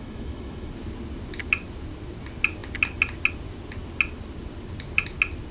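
Apple TV menu navigation clicks: about nine short, soft ticks in uneven groups as the selection is moved across the home screen with the remote, over a faint steady hum.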